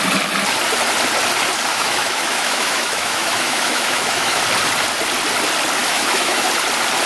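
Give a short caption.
Shallow woodland creek running over rock ledges and a small cascade: a steady rush and trickle of water, changing slightly in tone a few times.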